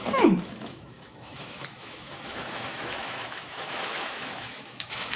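Close-up chewing of a sandwich with crunchy potato chips, a crackly, crunching texture. A short falling tone comes just under half a second in.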